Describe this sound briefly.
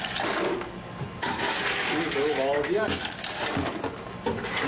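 Half-dice ice cubes being scooped out of an ice machine's bin with a plastic scoop and dumped into a plastic bucket, over and over.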